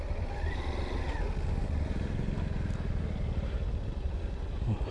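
Motorcycle engine running with a steady low rumble.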